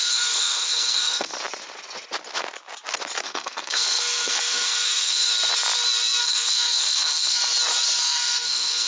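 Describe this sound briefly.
Electric polisher with a foam pad running against the paint, cutting compound on a freshly color-sanded truck door.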